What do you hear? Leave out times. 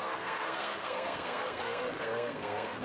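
A 540 cubic-inch V8 in an HT Holden revving hard during a burnout, its pitch rising and falling over and over as the rear tyres spin on the pad.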